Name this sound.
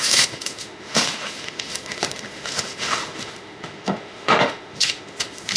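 bubble mailer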